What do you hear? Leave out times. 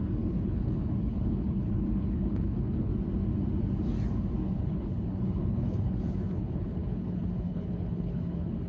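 Cabin noise inside a Boeing 737-800 on the ground: a steady, even rumble from its CFM56-7B engines running without spooling up, with a faint high whine over it, as the aircraft rolls slowly.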